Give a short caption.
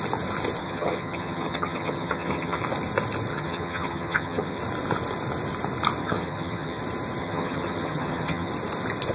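Small dog crunching and chewing Sun Chips: bursts of sharp crunches between quieter pauses.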